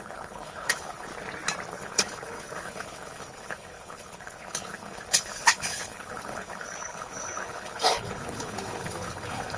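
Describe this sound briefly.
Fish curry with potatoes bubbling at a steady boil in a metal wok. A metal spatula stirs it, giving scattered sharp clicks against the pan.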